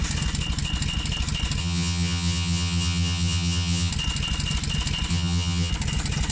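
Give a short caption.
Briggs & Stratton Quantum I/C 5.5 hp single-cylinder four-stroke engine on a Balcar two-wheel tractor idling steadily.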